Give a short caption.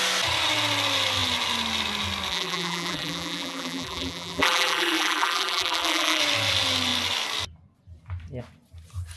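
Blue PVC pipe being cut into thin rings with a cutting tool: a loud, steady cutting noise whose pitch keeps sliding down, in two stretches.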